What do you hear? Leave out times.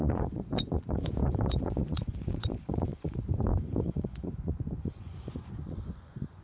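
Handling noise from a phone camera being moved and set in place: bursts of rubbing and rustling against clothing, a bag and loose shale.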